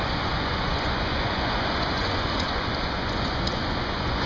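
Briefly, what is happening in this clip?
Steady rushing of a river in heavy flood water, spilling through two open dam sluice gates and churning past the bank.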